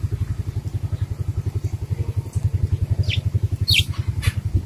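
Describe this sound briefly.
Budgerigars giving several short, high chirps over the steady, fast-pulsing low hum of an engine running in the background.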